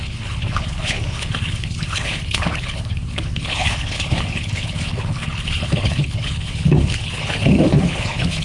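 Water splashing and trickling as hands and a fishing net work in shallow river water, over a steady low hum. There is a sharper, louder splash a little past six and a half seconds in, and a cluster of smaller ones just after.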